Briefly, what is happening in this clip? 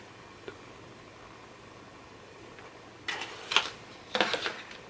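Card CD sleeves and paper rustling and sliding in the hands as discs are handled.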